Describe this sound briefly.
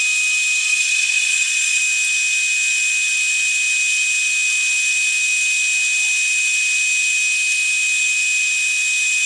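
Small metal lathe running with a steady high-pitched whine while its cutting tool turns down a wooden dowel, with a hiss from the cut.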